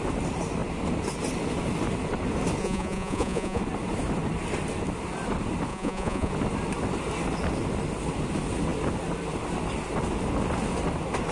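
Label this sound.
train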